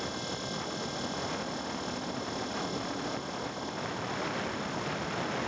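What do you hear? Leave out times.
E-flite Blade 400 electric RC helicopter in flight, heard from a camera mounted on it.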